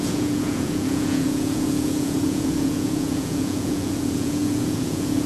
Brinchang, Pahang, Malaysia - drone log 21/02/2013 a
Sungai Palas, Boh Tea production factory, tea processing
(zoom h2, build in mic)